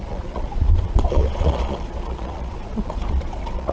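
Water lapping and trickling against a boat hull, with a low bump and a sharp knock just after a second in.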